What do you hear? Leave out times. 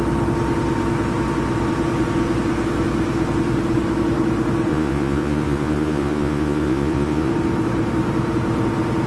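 A river passenger ferry's engine running steadily under way, a loud, even hum that does not change, heard from on board.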